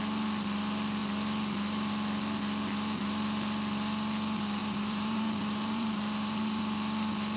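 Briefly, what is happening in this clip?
Quarter-scale model Bentley BR2 rotary aero engine running on the ground.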